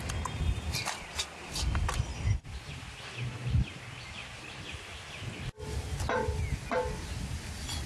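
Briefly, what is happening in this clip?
Steel plates and utensils clattering as fish are handled.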